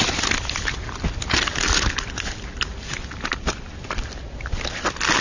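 Plastic bag crinkling and rustling as it is handled, in scattered crackles, with a denser rustle near the end.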